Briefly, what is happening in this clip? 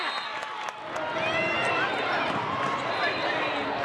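Volleyball play in a busy hall: the ball struck and bouncing several times, with many overlapping voices of players and spectators calling out.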